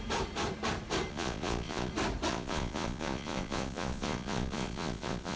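Narrow-gauge steam locomotive No. 40 working under steam, its exhaust chuffing in a steady rhythm of about four beats a second.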